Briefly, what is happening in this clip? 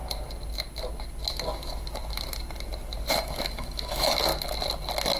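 Foil booster-pack wrapper crinkling and crackling faintly as hands tear it open and work the cards out.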